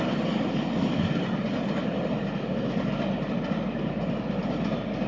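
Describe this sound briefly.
Loco-hauled passenger coaches rolling past at low speed, their wheels clattering over rail joints and pointwork, the sound slowly easing as the train draws away.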